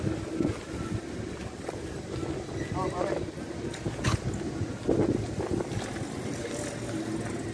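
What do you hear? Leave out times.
Steady outdoor background noise with a low hum, and short, faint snatches of voices.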